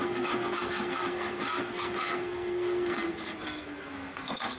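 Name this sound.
hand tool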